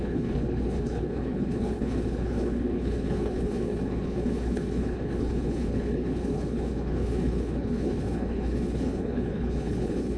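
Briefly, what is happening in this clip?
Spray booth exhaust fan running with a steady drone and a fixed hum. Above it, an airbrush spraying chameleon paint hisses in runs of short pulses.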